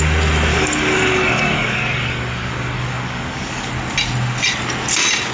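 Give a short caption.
Metal being struck.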